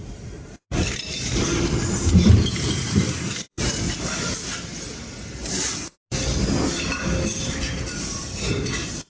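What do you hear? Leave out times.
Machines working stainless-steel flask tubes and bodies, heard in a series of short clips that each break off abruptly: a busy running noise with metal clinking and rattling.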